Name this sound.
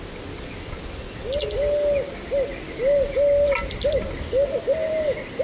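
bird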